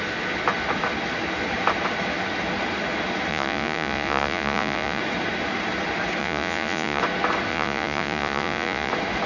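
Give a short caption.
Cabin noise of a Boeing 737-800 taxiing: the CFM56 engines' steady whine and hum at idle.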